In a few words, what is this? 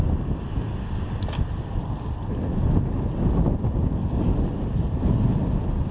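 wind noise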